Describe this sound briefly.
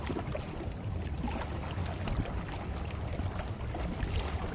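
Seawater sloshing and trickling against concrete breakwater blocks, with scattered small clicks and knocks.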